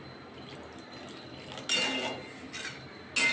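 Flat steel spatula stirring a watery curry in a metal kadai, striking and scraping the pan twice, about one and a half seconds in and again near the end, each hit ringing briefly. A soft steady hiss lies between.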